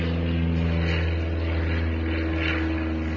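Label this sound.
engine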